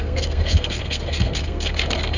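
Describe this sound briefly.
Ratchet on a long socket extension loosening spark plugs.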